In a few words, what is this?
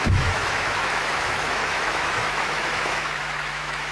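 applause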